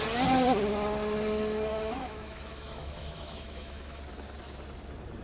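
Formula One car going past, its engine note stepping down in pitch about a second in, holding steady, then fading away about two seconds in.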